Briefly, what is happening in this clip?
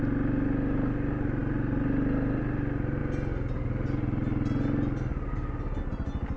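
Dirt bike engine running steadily while riding a dirt trail.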